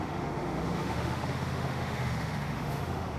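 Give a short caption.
Crawler bulldozer's diesel engine working hard as it pushes dirt, a steady loud drone whose pitch rises and falls with the load.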